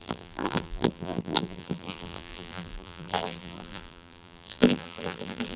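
Plastic clicks and rattles as a black nozzle fitting is handled and screwed onto a white plastic detergent bottle for a pressure washer, with a quick run of clicks a second or two in and one sharp, loudest click a little past four and a half seconds in.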